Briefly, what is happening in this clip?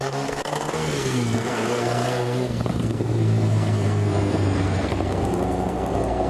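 Rally car engines revving hard as the cars accelerate past at close range, the pitch rising and falling several times.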